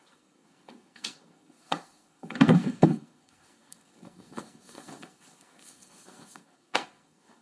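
Scattered knocks and rustling of someone handling things in a small room, with a louder cluster of clattering thuds about two and a half seconds in as a wooden dresser drawer is worked. A few single sharp knocks follow.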